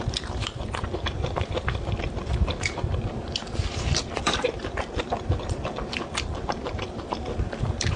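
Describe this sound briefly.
Close-miked chewing and biting of spicy grilled meat skewers: irregular crunches and mouth clicks throughout.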